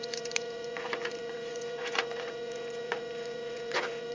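A steady hum, with faint light clicks and ticks scattered through it as small screws and a T7 screwdriver are handled on the plastic case of a portable ADS-B receiver during reassembly.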